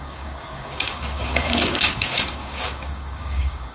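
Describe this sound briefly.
Small wooden tiles of a cord-strung trivet clicking and clattering against each other and the tabletop as it is handled. A run of light clicks comes first.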